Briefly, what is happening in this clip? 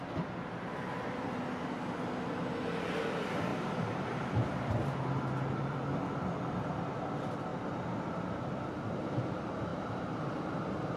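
Z3-class tram running along the street, heard from inside the car: a steady rumble of wheels on rail and motors.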